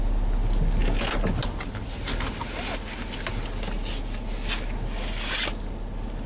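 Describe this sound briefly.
Small handling noises inside a parked car over a steady low hum.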